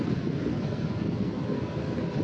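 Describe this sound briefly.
Steady jet engine noise heard from inside an airliner cabin, a dense low rush that holds level throughout.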